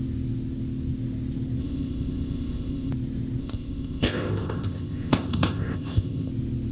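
A steady low hum, with a few faint clicks and a brief rustle between about three and a half and five and a half seconds in.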